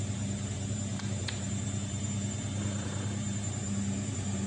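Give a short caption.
Domestic tabby cat purring steadily, close to the microphone.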